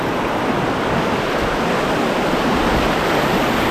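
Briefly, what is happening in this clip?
Whitewater rapids rushing steadily around a kayak, heard from the boat itself, with wind buffeting the microphone.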